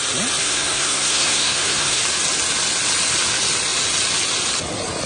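Marinated lamb sizzling in a hot double-sided grill pan as more pieces are laid in, a steady hiss that thins out about four and a half seconds in.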